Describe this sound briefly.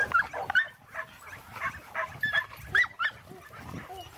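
Several Paladino Mastiff puppies yipping and barking in many short, high calls while they play.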